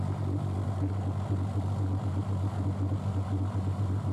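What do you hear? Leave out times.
The Avro Shackleton's four Rolls-Royce Griffon V12 piston engines are running steadily with the aircraft standing on the ground, their propellers turning. It is a loud, even, low drone with no change in pitch.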